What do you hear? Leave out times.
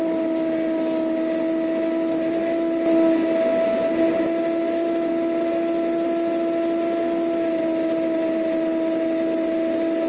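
Cessna 172N in cruise flight, heard from a camera mounted outside the aircraft: a steady engine-and-propeller drone with a held pitched tone, over rushing airflow on the microphone.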